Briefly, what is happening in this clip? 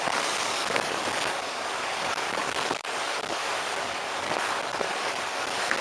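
Sea water rushing along the hull of a moving ferry, a steady, dense hiss with no letup.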